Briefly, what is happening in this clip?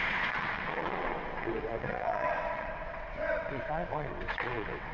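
Hockey players yelling drawn-out, wordless shouts and calls over the steady rink noise of skates scraping the ice.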